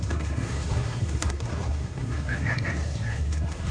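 Hands squelching and sloshing crumbled sand-cement chunks in a tub of water, with wet gritty clicks and a steady low rumble. Honking calls sound in the background about two and a half seconds in.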